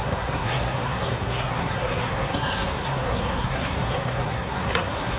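Honeybees flying at a hive entrance, a steady low hum, with a few faint short bird chirps.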